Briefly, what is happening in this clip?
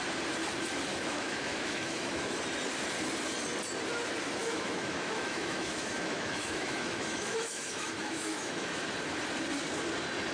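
Freight train of covered hopper cars rolling past: steady, loud noise of steel wheels on the rails, with a thin steady high tone over it.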